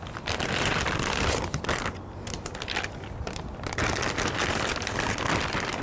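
Plastic zip-top bag crinkling and rustling in irregular bursts as it is pulled open and a thick ribeye steak is pushed into it, with a sharp tap near the end.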